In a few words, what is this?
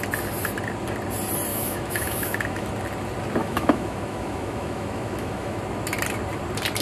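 spray can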